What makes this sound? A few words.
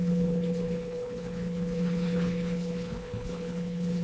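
tone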